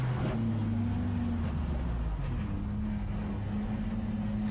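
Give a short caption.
Classic Saab 900's four-cylinder engine heard from inside its stripped race-car cabin.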